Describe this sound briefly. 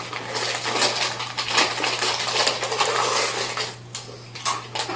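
Crinkling of a plastic Mini Takis snack bag being handled, together with crunchy rolled tortilla chips being eaten.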